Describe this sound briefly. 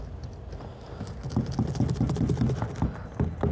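Hand seam roller rolled hard over a self-adhering EPDM corner flashing, pressing its pressure-sensitive tape down.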